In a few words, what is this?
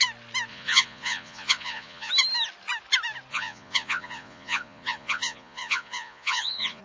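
coot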